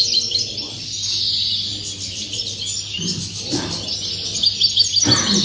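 Caged European goldfinches singing without a break in fast, twittering runs of high chirping notes.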